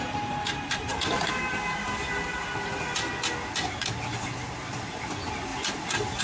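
A metal ladle clanking and scraping against a steel wok while stir-frying noodles and vegetables, in three quick runs of strikes about three or four a second, over a steady hiss of frying and the gas burner.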